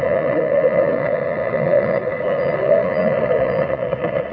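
Shortwave single-sideband reception on a Kenwood HF transceiver: a weak voice from an oceanic weather broadcast, largely buried in steady static and hiss, with the narrow, tinny sound of sideband audio.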